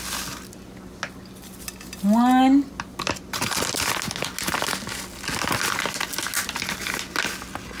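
Seasoning package crinkling and rustling as it is handled and spooned from, in bursts through the middle of the stretch.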